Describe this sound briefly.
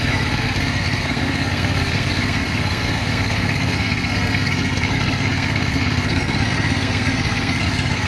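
Large band sawmill running steadily as its blade saws lengthwise through a black teak log: a continuous machine drone with the hiss of the cut, holding an even level throughout.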